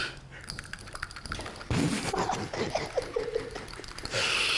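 Cream being beaten by hand in a small ceramic mug: rapid light clicks of the utensil against the cup, with a sharper knock about two seconds in.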